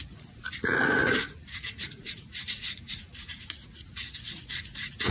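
Paintbrush working on cardboard: a run of faint, quick scratchy strokes, after a brief louder rush of noise about a second in.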